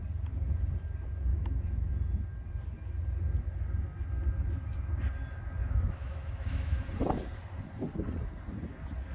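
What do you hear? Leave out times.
Amtrak passenger train rolling past at close range: a steady low rumble of steel wheels on the rails.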